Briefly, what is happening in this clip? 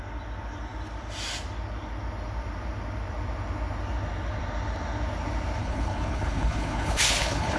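Union Pacific diesel-electric freight locomotives approaching and passing close by, their engine rumble growing steadily louder.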